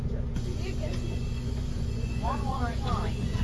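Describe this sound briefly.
Cabin sound of a New Routemaster (Wrightbus NB4L) hybrid double-decker bus under way.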